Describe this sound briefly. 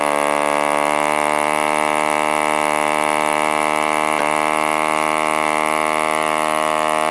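1947 HP Series I 3.5 cc spark-ignition model aero engine turning a 10x5 wooden propeller: a few sharp clicks as the prop is flicked.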